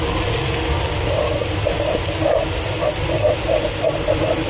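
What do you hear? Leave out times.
Cooked rice tipped into a frying pan of scrambled egg and vegetables, sizzling steadily, with light irregular scrapes and taps as the rice is pushed off a steel pot by hand.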